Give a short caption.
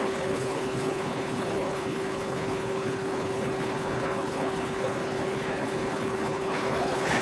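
Steady hum of a powered-up CNC lathe, one constant tone under a noisy haze.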